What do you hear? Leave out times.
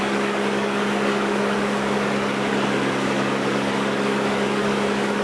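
Cabin drone of a Lockheed L-188 Electra's four Allison 501 turboprops in flight: a steady low propeller hum under a hiss of airflow. Some of its higher tones slowly come and go.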